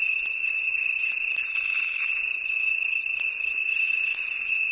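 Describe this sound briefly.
Insects trilling.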